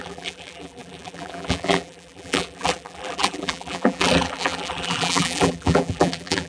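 Clear plastic window and cardboard of a doll box being handled and opened: crinkling with scattered clicks and crackles, the sharpest crackle about three and a half seconds in.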